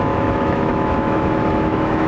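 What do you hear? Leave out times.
Rinker 242 Captiva's sterndrive engine running the boat at speed.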